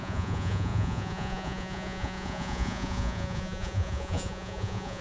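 Amsterdam GVB tram passing close by: a steady low rumble of wheels on rails and running gear, with a faint falling whine and two sharp clicks near the end.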